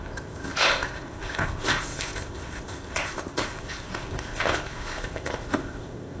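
Plastic blister pack of a Hot Wheels car being handled: scattered crinkles and sharp clicks of stiff plastic, the loudest about half a second in.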